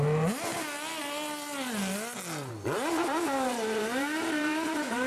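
ATV engine revving hard under load on a steep dirt hill climb, its pitch rising and falling several times and dipping sharply near three seconds before climbing again.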